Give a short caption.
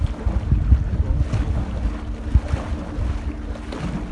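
Wind buffeting the microphone on an open boat at sea, with waves splashing around the hull and a steady low hum underneath.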